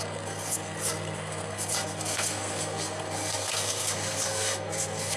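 Felt-tip marker writing on paper: short, irregular scratching strokes over a steady low hum.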